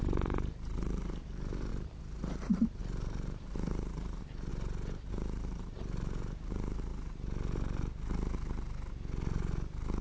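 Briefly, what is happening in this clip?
Domestic cat purring steadily, its purr pulsing in an even rhythm while it is scratched.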